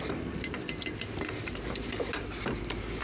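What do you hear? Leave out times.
Irregular light clicks, clinks and knocks of dock lines and boat hardware being handled aboard moored boats.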